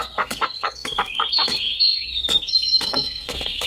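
Chickens clucking, with birds chirping in short, high calls from about a second in.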